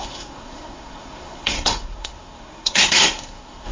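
Kitchen knife and a small stainless steel cup clinking and clattering against a cutting board and a steel rack tray: two short bursts of sharp clinks, about two seconds in and again around three seconds.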